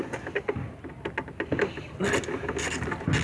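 2008 Chevy Uplander's plastic tail light assembly being wiggled and pulled loose from the body by hand: a run of small clicks, rubs and scrapes, busier in the second half, with a sharper knock about two and a half seconds in.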